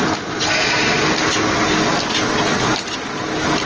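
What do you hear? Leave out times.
Automatic wire mesh panel welding machine running.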